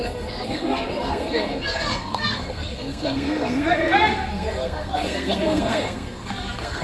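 Several young voices calling out and chattering over one another, with the most calls in the middle of the stretch.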